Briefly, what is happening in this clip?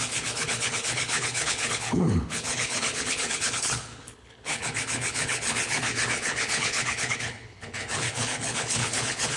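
Sandpaper rubbed by hand along a wooden hammer handle.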